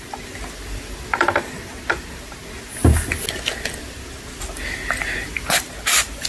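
A plastic food tray with a paper label sleeve handled by hand: scattered crinkles, taps and clicks, with one low thump about halfway through.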